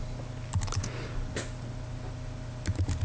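Computer keyboard typing: irregular keystrokes in small clusters, with a quick run about half a second in and another near the end.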